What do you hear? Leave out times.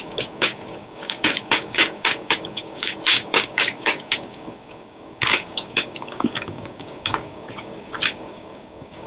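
A deck of oracle cards shuffled by hand.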